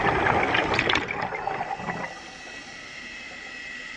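Air bubbles rushing and gurgling underwater, loud at first, then dying down about two seconds in.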